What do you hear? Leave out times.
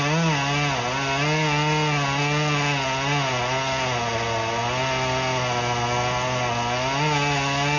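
Chainsaw running near full throttle while cutting into dead pecan wood, its pitch dipping and rising under load.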